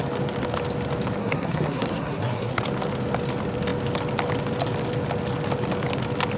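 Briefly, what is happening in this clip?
Car cabin noise in a snowfall, with snow blowing in onto the driver: a steady rush with a low rumble and a thin steady whine, peppered with light scattered ticks.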